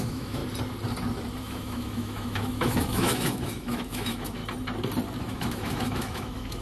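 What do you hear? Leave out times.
Dump truck's diesel engine running with a steady low hum, and a few sharp knocks or clunks scattered through.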